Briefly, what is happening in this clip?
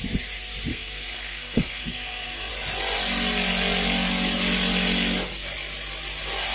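Bench grinder running.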